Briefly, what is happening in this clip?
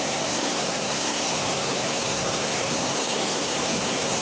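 Water of a small waterfall rushing and splashing steadily over rocks, a continuous even hiss.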